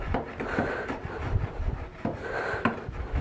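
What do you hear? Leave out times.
A router plane shaving the flat bottom of a lap-joint recess in poplar.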